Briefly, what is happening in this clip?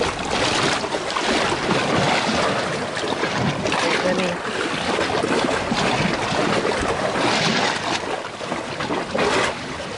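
Shallow seawater splashing and sloshing around someone wading close to the camera, with wind buffeting the microphone. It comes in uneven swells and splashes rather than a steady rush.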